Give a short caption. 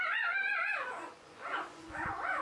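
Four-day-old Barbado da Terceira puppy crying in repeated high, wavering squeals while being handled for early neurological stimulation.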